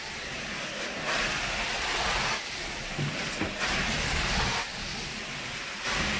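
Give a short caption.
Carpet-cleaning extraction wand rushing with suction as it is pushed and pulled across carpet. The hiss swells and fades with each stroke.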